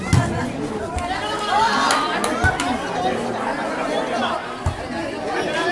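Spectators chattering and shouting, broken by sharp slaps of a volleyball being struck. The loudest hit comes just after the start, with a few more around two seconds in and one near five seconds.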